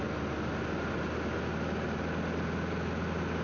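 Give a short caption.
Robin 2120 light aircraft's piston engine and propeller droning steadily in cruise, heard inside the cockpit.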